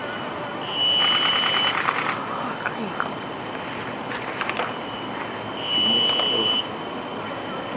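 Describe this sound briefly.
Steady high-pitched insect drone of a tropical forest.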